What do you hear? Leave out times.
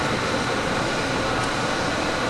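Steady background din of a busy indoor shopping mall: distant crowd chatter over a constant hum.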